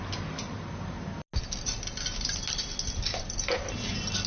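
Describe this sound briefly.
Whole spices, cumin seeds and a dried red chilli, sizzling and crackling in hot oil in a kadai, with a spatula stirring and scraping against the pan.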